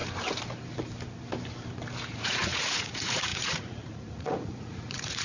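A cardboard frozen-food box and plastic sandwich wrappers being handled: rustling and crinkling in a few short bursts, with a couple of sharp taps, as the wrapped sandwiches are taken out and laid down.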